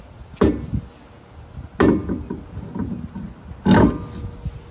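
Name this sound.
car wheel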